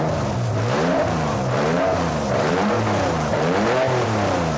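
The Jaguar 3-litre V6 swapped into a Mk1 Mazda MX-5 running and being revved over and over, its pitch rising and falling again and again.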